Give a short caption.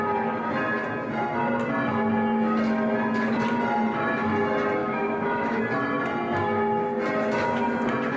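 Church tower bells being change-rung, full-circle, one bell striking after another in an unbroken, rapid sequence of overlapping ringing tones.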